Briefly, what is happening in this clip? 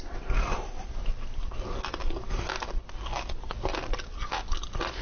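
Close-miked biting and crunching of a slab of frozen passion fruit ice: a continuous run of sharp cracks as pieces snap off and are chewed.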